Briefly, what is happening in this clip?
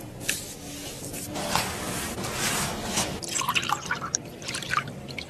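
Close, soft wet squishing and crackling of hands working skincare product and foam over skin during a facial, a steady patter of tiny clicks and crackles.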